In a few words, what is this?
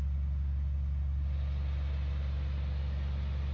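diesel engine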